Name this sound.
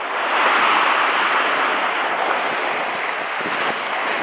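surf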